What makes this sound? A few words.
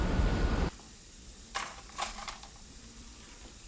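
dishes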